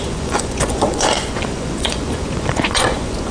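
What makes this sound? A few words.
chewing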